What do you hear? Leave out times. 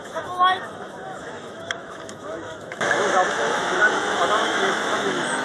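Indistinct chatter of a crowd of football fans walking, many voices overlapping with no clear words.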